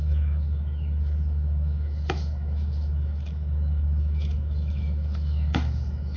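A steady low hum, with two sharp clicks and a few faint ticks as paper is creased and pierced by hand.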